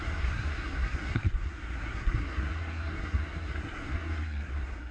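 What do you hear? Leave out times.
Go-kart engine running hard through a lap, heard onboard, its pitch rising and falling as the driver accelerates and lifts for the corners, over a heavy low rumble.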